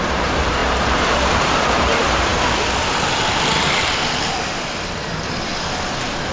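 Street traffic: a motor vehicle driving past, a steady rumble of engine and tyre noise that swells in the middle and eases off near the end.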